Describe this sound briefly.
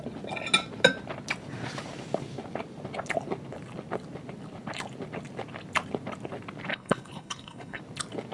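Close-miked chewing and mouth sounds of someone eating fried rice: many small wet clicks.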